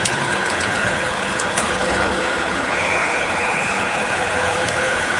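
Manchester Metrolink M5000 tram running past: a steady low rumble with a high steady whine, joined by a second, higher tone about two and a half seconds in, and a few faint ticks.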